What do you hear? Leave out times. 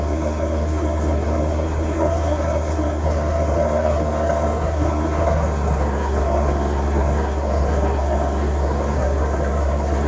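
Forklift running with a steady low mechanical hum.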